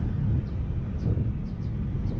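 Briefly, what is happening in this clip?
Steady rumble of wind on the microphone and street traffic while riding through city traffic.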